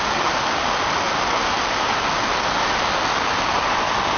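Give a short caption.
Steady rush of water pouring over a small concrete weir into a lake.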